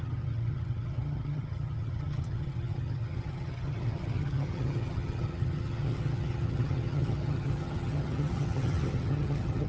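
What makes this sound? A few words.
UTV engine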